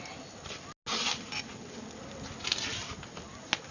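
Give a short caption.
Pork pieces sizzling on a hot stone slab over a wood fire, a steady hiss broken by scattered sharp clicks and taps as more pieces are laid on.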